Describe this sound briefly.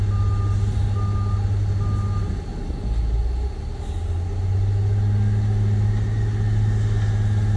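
JCB 436ZX wheel loader's Perkins 1006.6T six-cylinder turbo-diesel engine working under load, its pitch and level rising and falling as the machine pushes into the dirt pile and eases off.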